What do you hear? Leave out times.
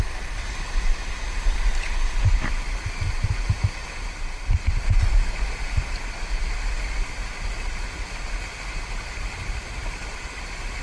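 River water running over a small weir, a steady rushing, with occasional low thumps on the microphone.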